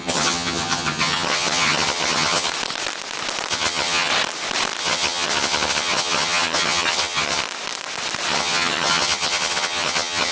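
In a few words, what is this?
Roman candle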